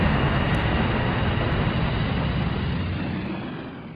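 Jet airliner engine noise, a steady rush with a sweeping, swishing change in pitch as it passes, fading away toward the end.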